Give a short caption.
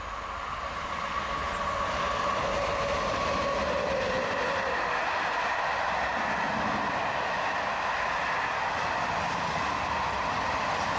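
Freight train of covered wagons rolling past. The sound builds as the locomotive approaches.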